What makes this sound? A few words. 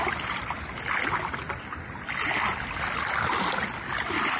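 wading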